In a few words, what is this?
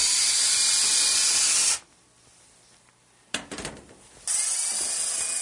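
drill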